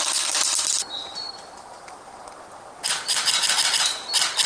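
Airsoft guns firing in rapid full-auto bursts of sharp clicky shots, about nine a second. One burst lasts about a second, then after a pause of about two seconds two more bursts follow near the end.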